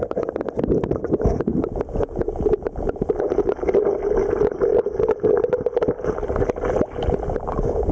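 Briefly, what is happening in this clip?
Underwater sound picked up by a submerged camera in a river: a steady hum with many small clicks and knocks of gravel and stones being moved by hand while digging a target out of the riverbed.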